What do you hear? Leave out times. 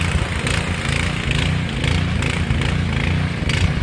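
Rotakt RO75RS 7 HP petrol motor hoe running steadily under load as it tills hard ground, its engine note steady with a rattle from the working tines.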